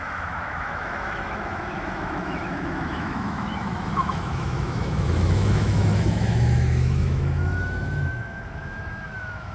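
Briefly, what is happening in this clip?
Emergency vehicle sirens on responding police cars and a fire engine.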